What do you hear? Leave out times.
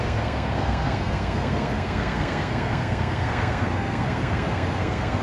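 Steady rushing hiss of a rainstorm, mixed with tyre noise from traffic on the wet highway below, with a low rumble underneath.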